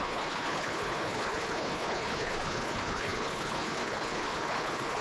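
Steady rush of flowing creek water, an even hiss that keeps up without a break.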